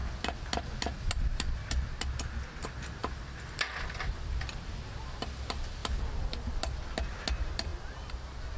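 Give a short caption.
A cleaver chopping the tips off snail shells on a thick wooden chopping block.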